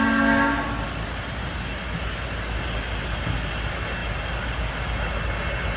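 Miniature ride-on railroad locomotive sounding one short two-note horn blast in the first second, then the steady running noise of the train approaching on the track.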